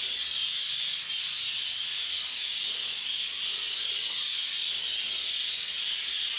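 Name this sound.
budgerigar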